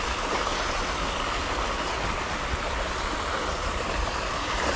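Steady rush of flowing water, an even hiss with no distinct events.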